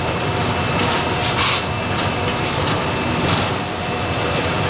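Steady running noise inside a moving diesel locomotive's cab: the drone of the engine and wheels on the rails, with a couple of short rattles from the cab.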